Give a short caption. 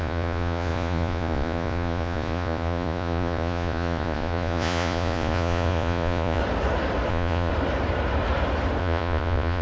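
Several BNSF diesel locomotives at the head of a freight train pass with a steady low engine sound. Mixed freight cars follow, rolling over the rails.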